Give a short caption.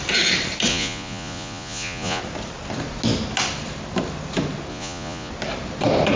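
Irregular knocks and clatter of kayak outrigger tubes and fittings being handled and set in place.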